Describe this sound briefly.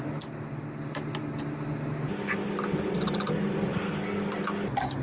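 Fingers handling and tapping an iPhone XR.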